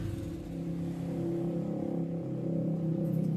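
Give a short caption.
Engine and road noise of a van heard from inside its cargo area, where race motorbikes are strapped down.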